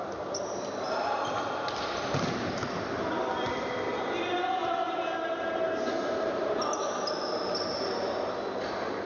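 Indoor futsal play in an echoing sports hall: shoes squeaking briefly on the court floor, a single sharp ball strike about two seconds in, and players calling out.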